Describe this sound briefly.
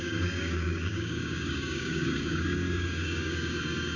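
MJX X101 quadcopter's motors and propellers whirring continuously, heard close up from the camera mounted on the craft. The pitch rises and falls a little throughout.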